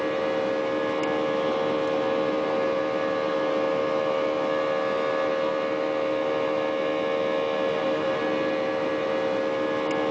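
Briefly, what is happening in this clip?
Airbus A320-232's IAE V2500 turbofan engines running at climb power, heard from a cabin window seat beside the engine: a loud, steady drone with a strong, even hum running through it.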